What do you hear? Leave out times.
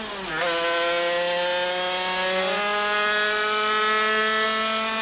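Zündapp KS50's tuned 50 cc two-stroke single screaming at full throttle on a roller dyno.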